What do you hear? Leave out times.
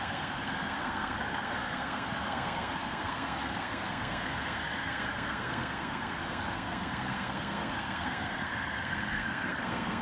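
Steady road traffic on a wet street, with cars passing and the hiss of tyres on wet asphalt.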